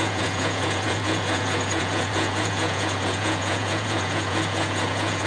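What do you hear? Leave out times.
Small metal lathe running steadily with a low hum, its cutting tool taking light cuts to turn down an old cap screw.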